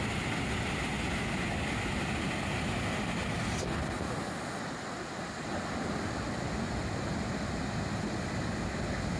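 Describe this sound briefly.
Steady rushing of a large multi-tiered waterfall.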